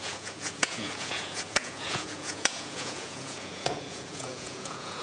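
Hands patting and shaping a soft ball of bread-crumb dough, with a few sharp slaps about a second apart, over a steady low hum.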